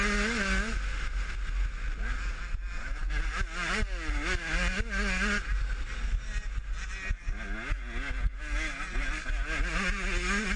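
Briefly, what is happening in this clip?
Husqvarna TC125 single-cylinder two-stroke motocross engine heard from onboard at race pace, revving up and down over and over as the throttle is worked.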